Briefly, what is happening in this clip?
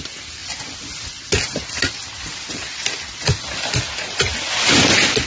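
Corn stalks and leaves rustling, with several sharp snapping cracks as the plants are worked through by hand during a corn harvest.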